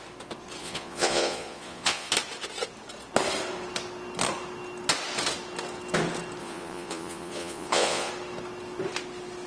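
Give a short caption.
Bakery work noise: irregular sharp knocks and clatter of tools and trays, some in quick clusters, over a steady machine hum.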